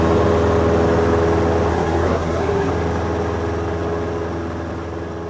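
Cessna 172's piston engine and propeller droning steadily, heard from inside the cabin as the plane climbs out just after takeoff. The sound fades out gradually over the second half.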